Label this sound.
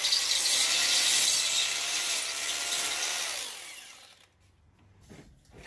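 drill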